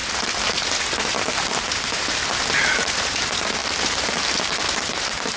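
Steady rain falling, with many separate drops ticking.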